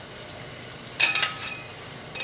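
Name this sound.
liquid pouring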